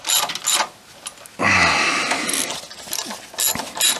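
Ratchet wrench clicking at about three clicks a second as it tightens the high-pressure fuel pump's mounting bolts. About a second in the clicking stops, a noise lasting about a second and a half follows, and the clicking starts again near the end.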